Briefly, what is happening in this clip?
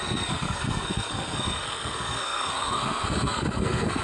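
Corded electric rotary polisher running with a foam pad buffing a painted boat hull: a steady high whine that wavers slightly in pitch, over irregular low rumbling.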